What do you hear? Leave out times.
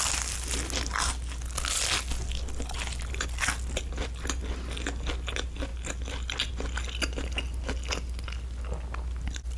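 Close-miked biting and chewing of a grilled cheese sandwich, with the toasted crust crunching in many small crackles.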